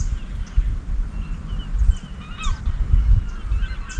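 Birds calling in short whistled chirps, breaking into a quick run of repeated chirps near the end, over an uneven low rumble on the microphone.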